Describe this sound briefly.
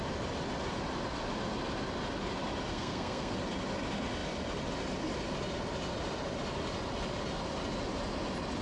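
Freight train of hopper and tank cars rolling across a railroad bridge: a steady, continuous rumble that holds without a break.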